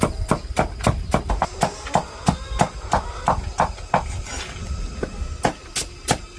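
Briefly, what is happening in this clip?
Knife chopping on a board: a single strike.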